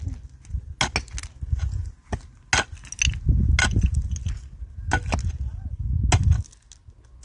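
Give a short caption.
Wood being struck and broken.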